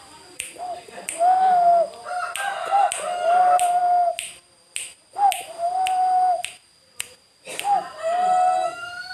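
Male puter (Barbary dove) cooing: several long drawn-out coos, each a short dipping note followed by a long level note, with short gaps between phrases. Sharp clicks sound at a steady rate between the coos.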